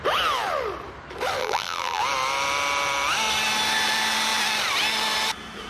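Chainsaw revved and cutting into the trunk: its engine pitch drops sharply twice as the chain bites into the wood, then holds high and steady through the cut. The saw drops back to a low idle near the end.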